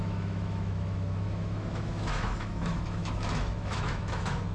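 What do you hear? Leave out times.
Heavy scrap-handling machine's engine running steadily, heard from inside its cab, with several bursts of clanking and rattling from metal scrap being moved.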